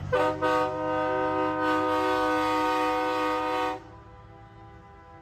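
Semi truck's air horn sounding a multi-tone chord: two short blasts about half a second in, then a long blast held for over three seconds that cuts off suddenly. Fainter horn tones carry on after it, over the low rumble of truck engines.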